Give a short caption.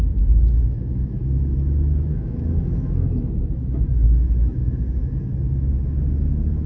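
Low, uneven rumble of a vehicle on the road, swelling and easing, with no clear engine note.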